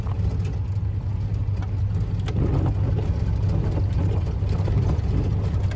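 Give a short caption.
Van driving on a gravel road, heard from inside the cab: a steady low drone of engine and tyres, with scattered small knocks and rattles.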